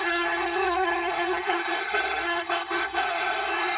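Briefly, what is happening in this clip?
A horn sounding one long, steady, loud note.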